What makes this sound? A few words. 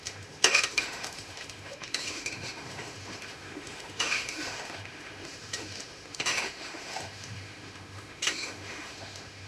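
spatula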